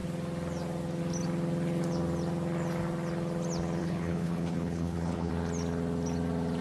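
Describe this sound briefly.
Small birds chirping.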